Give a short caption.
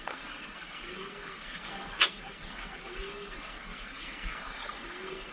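Canoe being paddled quietly: faint water trickling and lapping from the paddle.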